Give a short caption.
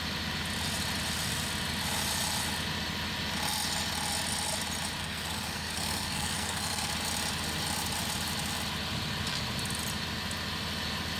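Heavy machinery diesel engine idling steadily, with light clicks and taps now and then.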